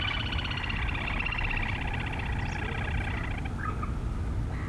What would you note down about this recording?
place revisited on a Sunday afternoon in spring, too much wind. (Sony PCM D50, DPA4060)